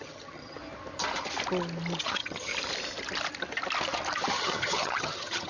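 Water sloshing and splashing in a metal basin as hands rub and scrub a large elephant ear fish. The washing noise starts suddenly about a second in, with many quick splashes.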